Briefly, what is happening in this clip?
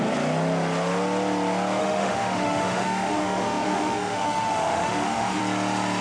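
Lifted Chevrolet mud truck's engine running hard as the truck churns through a mud bog pit.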